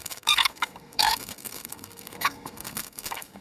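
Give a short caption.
A man's voice played in fast-forward: his talk is sped up into short bursts of high-pitched, squeaky chatter with brief gaps between them.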